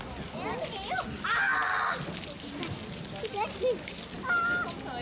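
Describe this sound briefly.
Outdoor ambience of scattered, indistinct voices of people nearby.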